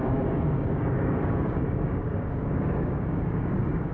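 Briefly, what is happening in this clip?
Airbus A319CJ twin-jet climbing away after takeoff, its engines at takeoff power in a loud, steady, rough rumble.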